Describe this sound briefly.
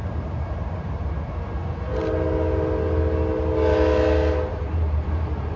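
Approaching locomotive's multi-chime air horn sounding a chord in four blasts, long, long, short, long: the standard signal for a grade crossing. A steady low rumble runs beneath.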